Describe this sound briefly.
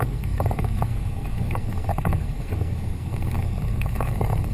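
Toyota Tacoma pickup's engine running steadily under load on a rough uphill dirt track, growing gradually louder, with gravel and stones crunching and knocking under the tyres.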